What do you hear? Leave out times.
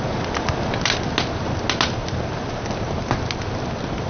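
Crackling log fire.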